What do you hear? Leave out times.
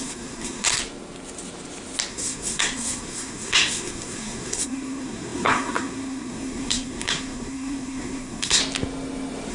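Human finger and toe joints cracking.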